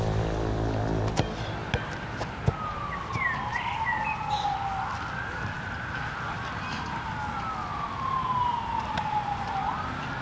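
A siren wailing, its pitch sliding slowly up and down in long sweeps and sometimes overlapping a second wail, from about one and a half seconds in. Just before it come three sharp knocks, the first the loudest.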